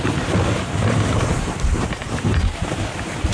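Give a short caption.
Dogsled runners hissing and scraping over drifted, crusted snow, with wind buffeting the microphone and irregular bumps and knocks as the sled rides over the drifts.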